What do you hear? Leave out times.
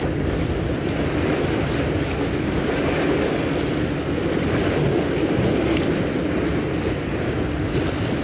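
Wind on the microphone and water washing against a rock wall, under the steady drone of motorboats running on the channel.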